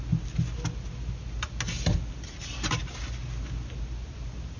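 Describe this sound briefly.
Thick glossy oracle cards being handled.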